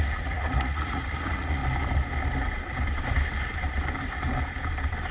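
Steady low rumble and hiss of travel along a trail behind a harnessed running dog, with wind buffeting the microphone.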